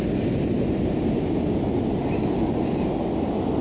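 Wind buffeting the microphone over the steady wash of ocean surf, a dense low rumble with no distinct strikes.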